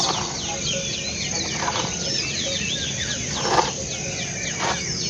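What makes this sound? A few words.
hoe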